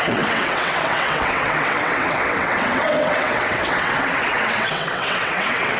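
Spectators applauding at the end of a table tennis point: steady clapping that starts sharply at the rally's end and lasts several seconds.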